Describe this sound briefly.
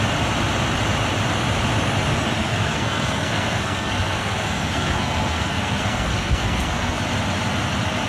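Crane truck's engine running steadily, with a few small knocks now and then.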